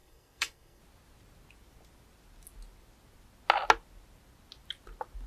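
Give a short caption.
Handling of live edible snails: hard shells clicking and knocking on a plate.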